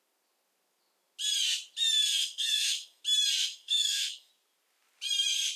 Blue Jay 1 - Grand Pre - Wolfville NS
birdsong, field-recording